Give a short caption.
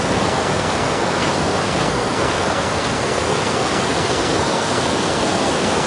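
Waterfall and fast-flowing stream running high after rain.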